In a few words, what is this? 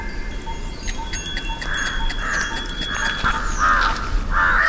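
crow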